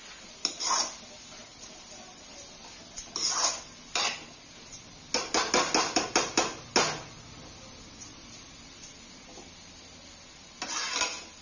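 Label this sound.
spatula stirring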